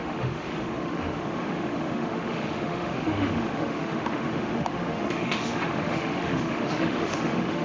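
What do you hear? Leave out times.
Indistinct chatter of several people talking among themselves at once in a room, a steady murmur with no single voice standing out.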